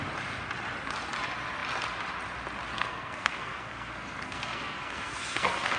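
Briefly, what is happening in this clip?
Ice hockey shot.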